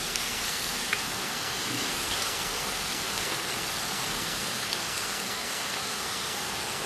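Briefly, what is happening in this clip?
Ribbon pakoda strips deep-frying in hot coconut oil in a wok.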